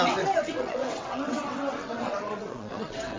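Several people talking at once, indistinct chatter of voices in a small room.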